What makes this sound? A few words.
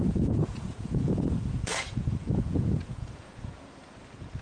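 air rifle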